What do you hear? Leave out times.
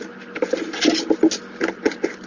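A knife chopping a green bell pepper on a plastic cutting board: quick, irregular taps of the blade against the board, over a faint steady hum.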